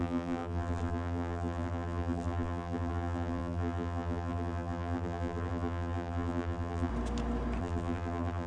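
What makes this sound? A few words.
hum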